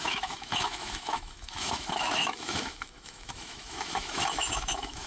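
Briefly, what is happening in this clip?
Rustling and crinkling of a woven plastic sack and plastic bags being handled and packed, in repeated short bursts, with light clinks.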